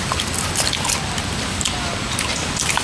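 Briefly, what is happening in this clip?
Close-up eating sounds: scattered small clicks and crunches as cooked snail shells are handled and the meat is picked out with a stick, along with chewing.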